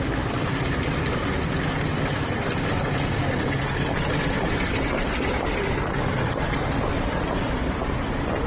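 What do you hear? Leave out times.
Water running from the spouts of a stone fountain and splashing steadily into its basin.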